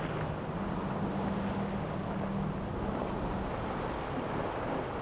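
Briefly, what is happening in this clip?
Wind buffeting the microphone over the wash of surf.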